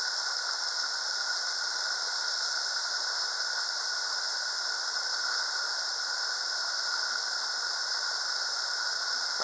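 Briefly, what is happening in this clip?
River rapids rushing over rocks: a steady hiss of water.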